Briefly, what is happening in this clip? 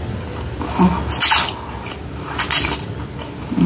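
Close-up eating sounds of a mouthful of spaghetti being slurped and chewed: several short, wet slurps.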